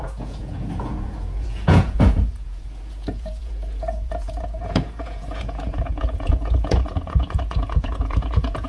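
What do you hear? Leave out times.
A whisk stirring coconut-milk curry sauce in a glass measuring jug, its wires tapping and scraping against the glass.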